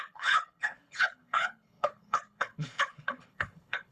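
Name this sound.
laughter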